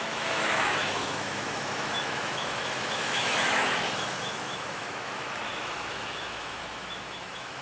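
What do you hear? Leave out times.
Road traffic passing close: heavy trucks, cars and motorcycles going by.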